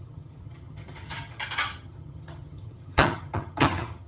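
Dishes clattering as a plate is fetched: light scrapes and clinks, then two sharp knocks about half a second apart near the end.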